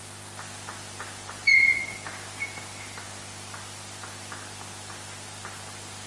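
Chalk writing on a chalkboard: light irregular taps and scratches of the chalk, with a short high-pitched squeak of the chalk a little under two seconds in and a fainter one about a second later.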